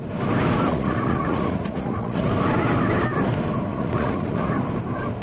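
Wind buffeting the microphone: a rough, gusting rumble that swells and fades.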